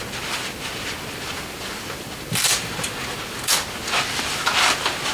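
Hook-and-loop (Velcro) patches holding a leather race suit's liner at the leg being torn apart: two short rips about a second apart, then a couple of fainter ones, over a low rustle of leather and fabric being handled.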